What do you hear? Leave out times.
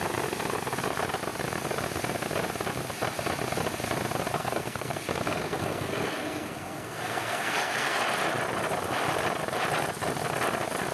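Phantom Fireworks Flower Pot fountain spraying sparks with a steady hiss and crackle.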